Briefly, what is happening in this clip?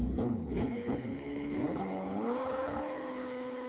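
Suzuki Hayabusa drag bike engine doing a burnout on the starting line.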